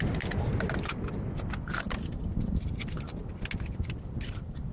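Scattered sharp clicks and light rattles of a DeWalt 18V battery pack's plastic cell holder and lithium-ion cells being handled and pried apart, most of them in the first two seconds.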